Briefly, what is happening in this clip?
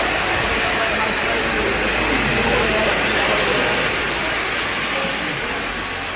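Steam locomotive standing still and venting steam in a steady, loud hiss.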